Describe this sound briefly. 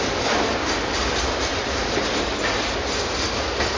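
Freight cars of a CSX manifest train rolling past, their steel wheels clacking over rail joints at irregular intervals over a steady rolling noise.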